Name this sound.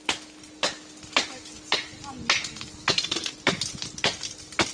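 knocking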